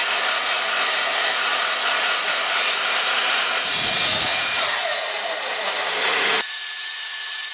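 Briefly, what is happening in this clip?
Evolution Rage 3 sliding mitre saw cutting through a 10 mm aluminium plate.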